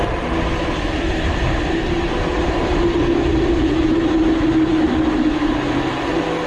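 Steady riding noise from a moving mountain bike on a road: wind rushing over the action camera's microphone with a rumble and a steady hum that fades slightly near the end.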